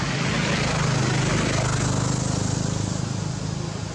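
An engine running steadily with a low hum under a broad hiss, getting a little quieter over the last couple of seconds.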